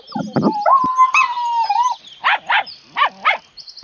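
A dog's recorded vocalizations: one long howl-like call, then four short barks in two quick pairs.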